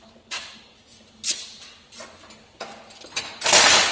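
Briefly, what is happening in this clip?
Irregular metal clatter and scraping.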